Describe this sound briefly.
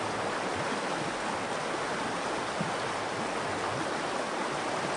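Virgin River rushing over stones in shallow riffles.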